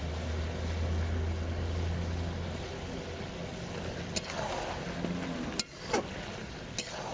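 Chicken curry sizzling steadily in a pot, with a low hum that stops about two and a half seconds in and a few sharp clinks in the second half.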